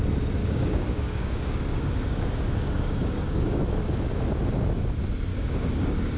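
Motorcycle under way: the engine runs steadily beneath a constant rush of wind on the microphone.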